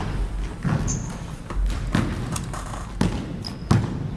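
Basketball bouncing on a hardwood gym floor: a handful of separate, unevenly spaced thuds.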